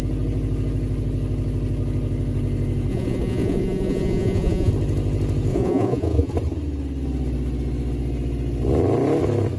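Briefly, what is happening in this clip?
Subaru WRX's turbocharged 2.5-litre flat-four firing up on a cold start, heard at the tailpipes through its Cobb exhaust with resonator and muffler axle-backs.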